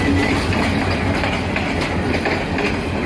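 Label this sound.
train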